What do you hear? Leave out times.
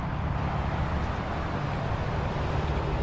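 Steady outdoor urban background noise dominated by a low rumble, with no distinct events.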